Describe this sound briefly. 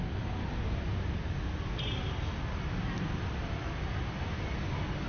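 Steady low rumble of street traffic.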